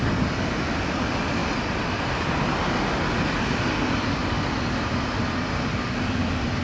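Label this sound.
jet engine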